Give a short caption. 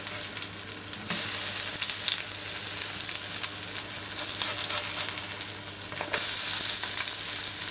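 Courgette fritters sizzling in olive oil in a non-stick frying pan.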